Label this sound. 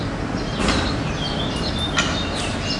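street traffic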